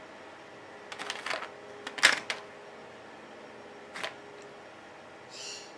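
Light clicks and taps of small polymer clay tiles being handled and set down on a craft frame, a few in a quick cluster with the sharpest about two seconds in and another single tap a couple of seconds later. A brief soft scrape near the end.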